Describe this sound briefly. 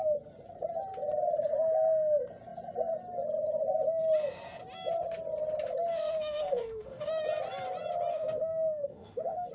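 A flock of Barbary doves (ringneck doves) cooing continuously, many birds' rolling coos overlapping.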